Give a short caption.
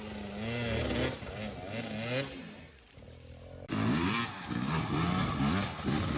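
Enduro dirt bike engine revving hard in repeated bursts, rising and falling, as it is forced up a steep climb under heavy load.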